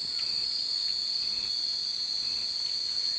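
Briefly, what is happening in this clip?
Many Japanese wind chimes (fūrin) tinkling irregularly in the breeze, over a steady, high-pitched insect drone.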